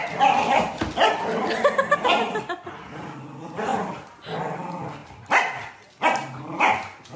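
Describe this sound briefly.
Two dogs, a corgi and a large black dog, playing tug-of-war over a rope toy, barking and growling.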